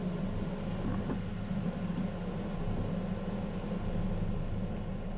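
Steady low hum with a faint hiss of room noise, from a running machine such as a fan or air conditioner.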